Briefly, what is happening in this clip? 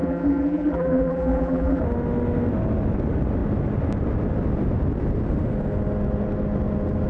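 BMW S1000XR inline-four engine pulling hard with its pitch climbing.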